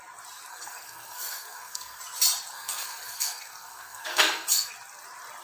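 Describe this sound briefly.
An anarsa (rice-flour dough disc) deep-frying in hot oil in a small kadhai: a steady sizzle and crackle. Several sharp clinks and knocks break in.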